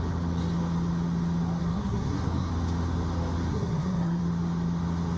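Airplane cabin noise in flight: a loud, steady engine drone with a low hum under an even rushing of air.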